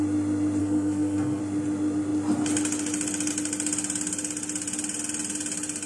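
Juki industrial sewing machine stitching in a fast, even run that starts about two and a half seconds in and stops just before the end, over a steady motor hum.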